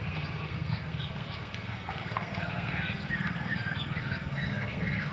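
Many small birds chirping, with short quick calls scattered throughout, over a steady low rumble.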